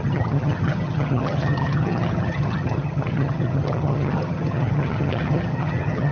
Lithuania - Harbour at night
Recordist: Anita Černá
Description: Night recording next to a crane in the harbour. Water sounds and a lot of seagull noise. Recorded with ZOOM H2N Handy Recorder.